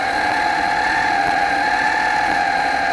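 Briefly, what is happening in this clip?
Motor of the radio-controlled model boat Pilot 24 running at a steady high whine that wavers slightly in pitch as it cruises.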